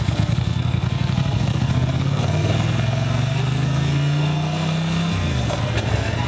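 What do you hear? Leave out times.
Motorcycle engine running steadily while riding.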